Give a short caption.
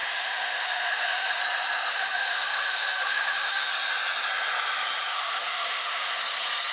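Flying Scotsman, an LNER A3 Pacific steam locomotive with three cylinders, working steam as it pulls a train away.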